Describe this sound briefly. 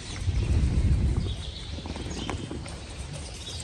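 Ewes bleating.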